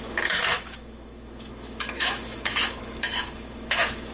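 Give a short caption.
Eggs being scrambled in a metal pot: a metal cooking utensil scrapes and clinks against the pot again and again, some strokes leaving a brief metallic ring, over a light sizzle of the cooking eggs.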